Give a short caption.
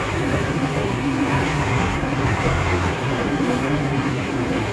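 Fire truck's engine running steadily as it drives, heard from inside the cab: a low drone over road noise.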